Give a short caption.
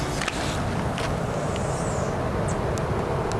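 Outdoor background.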